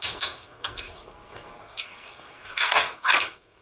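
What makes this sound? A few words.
kitten paws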